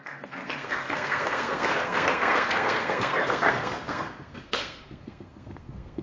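Audience applauding, dying away about four and a half seconds in, followed by a single sharp knock.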